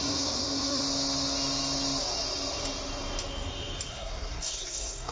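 Electric blender motor running steadily with a high whine, then switched off about two seconds in and spinning down; a few light clinks and knocks follow.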